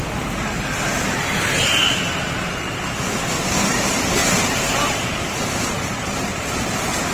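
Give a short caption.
Steady road traffic and vehicle engine noise with indistinct voices.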